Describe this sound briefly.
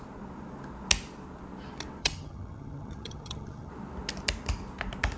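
Typing on a computer keyboard.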